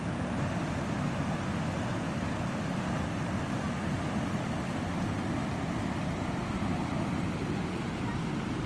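Steady rushing of a fast mountain river running over a riffle of shallow white water.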